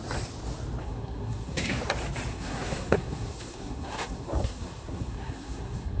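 Kalanchoe cuttings being handled: leafy stems rustling, with a few small snaps and clicks as lower leaves are pulled off at the base of the stem. The sharpest click comes about three seconds in.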